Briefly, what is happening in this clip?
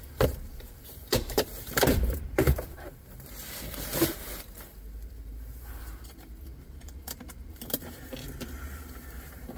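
2018 Subaru Forester's plastic glove box being opened and unclipped from the dashboard.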